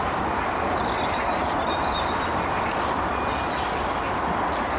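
Steady outdoor background noise with a few faint, brief bird calls over it.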